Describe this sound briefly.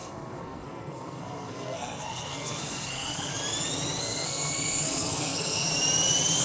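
CopterX 450 SE electric RC helicopter spooling up: a few light clicks.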